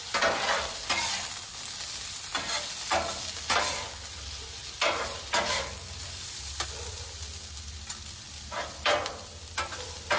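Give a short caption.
Chicken thighs and stir-fry vegetables sizzling in peanut oil on a Blackstone griddle's hot steel top, a steady hiss, with spatulas scraping and clacking on the plate at irregular intervals as the vegetables are tossed.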